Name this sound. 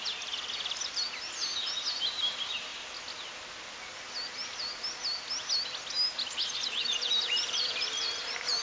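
songbird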